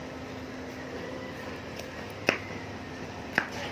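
Two short, sharp knocks about a second apart, the first about two and a half seconds in, over a faint steady hum.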